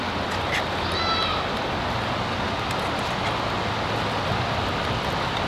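Steady rushing of river water, with a brief high-pitched call about half a second in. A few light clicks come from a wire strainer scooping food from a pan onto an enamel plate.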